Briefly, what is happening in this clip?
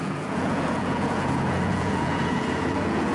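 Steady background hum and rumble of street traffic.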